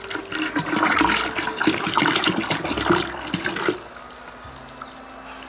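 Cream pouring in a thin stream into a glass jar of cream, splashing into the liquid; the pour stops about three and a half seconds in.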